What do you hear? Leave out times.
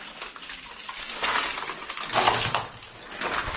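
Footsteps crunching and scraping over loose rubble and broken debris, with irregular clinks and crackles.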